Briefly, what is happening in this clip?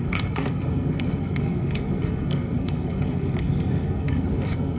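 Small screwdriver working a screw out of a plastic robot figure's leg: light scattered ticks of the driver tip and plastic parts, with a handful of sharper clicks, over steady low background noise.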